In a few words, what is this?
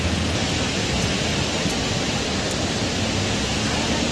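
dam spillway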